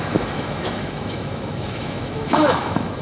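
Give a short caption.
Tennis balls struck by rackets on a grass court.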